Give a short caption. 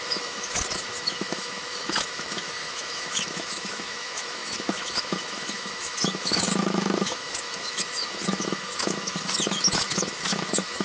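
Pencil scratching and tapping on sketchbook paper.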